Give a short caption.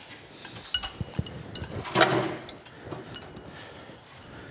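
Manual chain hoist being hauled on.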